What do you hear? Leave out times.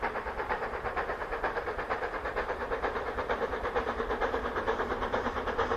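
GWR Castle-class four-cylinder 4-6-0 steam locomotive 7029 Clun Castle working under steam with a rapid exhaust beat as it hauls its train along.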